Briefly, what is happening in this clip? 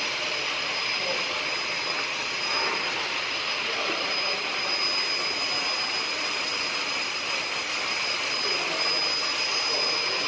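Play dough extruder and packing machine running steadily: a continuous mechanical drone with a thin, steady high whine.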